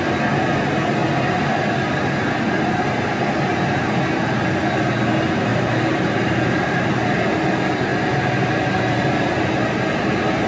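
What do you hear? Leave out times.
Rotary carpet extraction tool running steadily as it is pushed over carpet.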